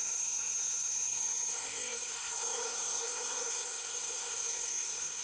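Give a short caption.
The router spindle of an MPCNC mill cutting a pocket in Iroko hardwood with a 1/4-inch end mill: a steady high whine with a hiss of cutting.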